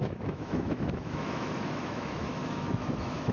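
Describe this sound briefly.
Wind gusting across the microphone: a heavy, low rumbling noise that rises and falls with the gusts.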